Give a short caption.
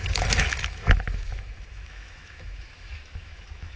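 Sea kayak in breaking surf: wind buffeting the microphone with a steady low rumble, and water rushing and splashing around the hull. Four loud surges of breaking waves and spray hit the kayak.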